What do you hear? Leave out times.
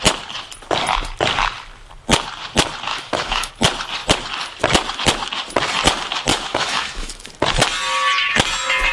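A CZ Shadow 2 pistol firing a long string of shots, many in quick pairs.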